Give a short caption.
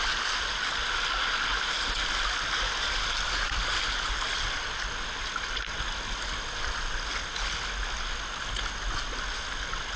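Fast river water in spate rushing and splashing around a whitewater kayak as it is paddled downstream, with paddle strokes in the water and a few sharp knocks against the boat.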